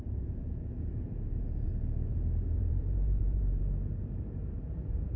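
Car cabin noise while driving: a steady low rumble of engine and tyres on the road, swelling a little midway.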